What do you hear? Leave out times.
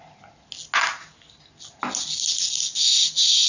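A few light clicks of plastic kit parts.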